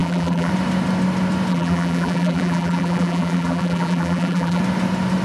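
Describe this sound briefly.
Kubota DC-108X combine harvester's diesel engine running at a steady, unchanging hum while the machine cuts ripe rice.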